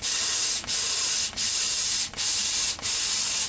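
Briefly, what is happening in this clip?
CO2 laser cutting machine cutting 4 mm wood: a loud, steady hiss, broken many times by brief gaps.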